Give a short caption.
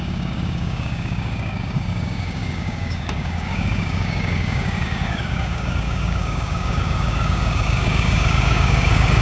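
Harley-Davidson Street Bob 114's Milwaukee-Eight 114 V-twin running as the bike is ridden toward the camera.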